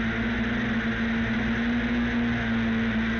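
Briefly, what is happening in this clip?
FPV quadcopter drone's motors and propellers buzzing steadily, heard from the camera mounted on the drone itself, the pitch wavering a little up and down as it flies.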